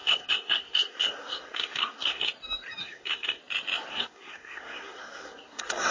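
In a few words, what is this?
frog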